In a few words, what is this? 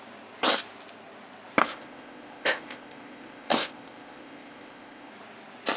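spray bottle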